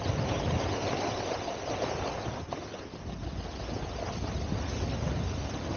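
Skis sliding and scraping through slushy spring snow on a downhill run, with wind rushing over the microphone.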